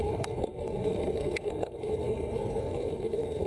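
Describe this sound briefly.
Steady rush of wind and road noise on a bike-mounted camera's microphone as a road bike rolls along at speed, with a few brief sharp clicks.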